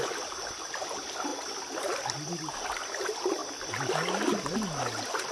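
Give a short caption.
River water running and trickling, with faint, indistinct voices at times and a steady high whine.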